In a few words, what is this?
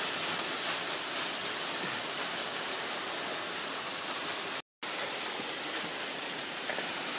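waterfall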